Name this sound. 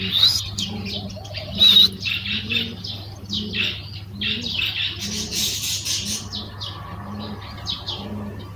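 peacock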